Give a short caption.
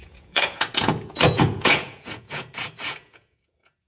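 Hand tools knocking and clicking against metal as a bolt is fitted and tightened to mount brake bias valve hardware, in irregular clusters of sharp knocks.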